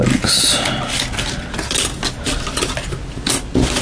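Paper and chipboard scrapbook embellishments being handled and set down on a tabletop: scattered light clicks and taps, with a brief rustle about half a second in.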